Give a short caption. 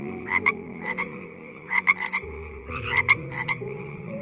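Frogs croaking in a chorus.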